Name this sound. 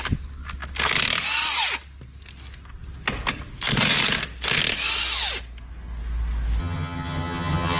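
impact wrench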